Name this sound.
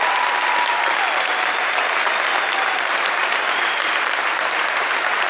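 crowd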